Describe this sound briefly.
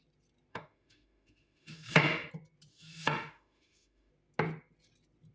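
Chef's knife cutting peeled apple into chunks on a wooden cutting board: about a dozen separate cuts, each a short slice ending in a knock of the blade on the board.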